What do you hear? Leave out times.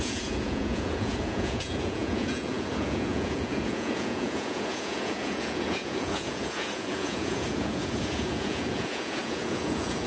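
Loaded freight train rolling along the track: a steady rumble of wheels on rail with clickety-clack.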